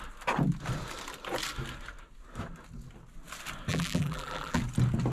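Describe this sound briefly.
A person crawling and scrambling through a narrow earthen tunnel, making irregular thumps and scuffs of body, knees and hands against dirt and rock, with a slight echo.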